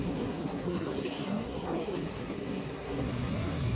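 A passenger riverboat's engine running with a steady low rumble while the boat is under way.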